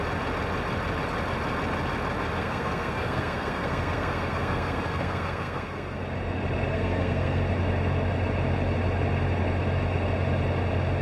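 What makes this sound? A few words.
truck engine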